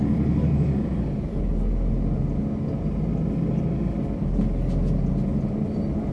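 Mercedes-Benz Citaro C2 city bus engine running at a steady pitch, with a single short click a little past halfway.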